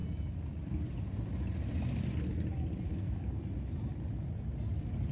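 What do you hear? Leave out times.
A slow procession of big motorcycles, a Boss Hoss V8 cruiser and touring bikes, passing close by one after another, their engines rumbling at low revs.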